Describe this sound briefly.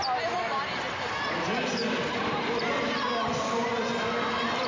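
Busy indoor volleyball hall ambience: a steady babble of many players' and spectators' voices, with repeated sharp smacks of volleyballs being played and bouncing on the courts.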